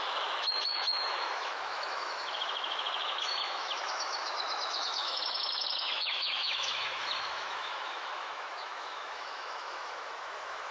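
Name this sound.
bird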